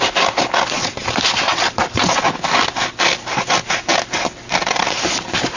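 Small scissors snipping through a vinyl rub-on transfer sheet in a quick run of short, irregular cuts, with a brief pause near the end.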